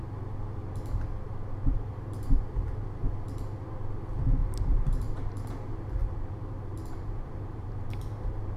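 Computer keyboard and mouse clicks, irregular, roughly one a second, over a low steady hum.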